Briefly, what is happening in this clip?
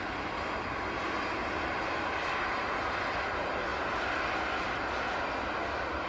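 Jet engines of an Air Canada Rouge Airbus A320-family airliner running at taxi power as it rolls past, growing louder as it comes near.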